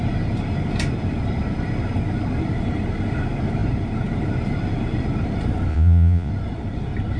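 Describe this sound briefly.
Steady low drone of a bus's diesel engine and road noise heard from inside the passenger cabin while crawling in heavy traffic.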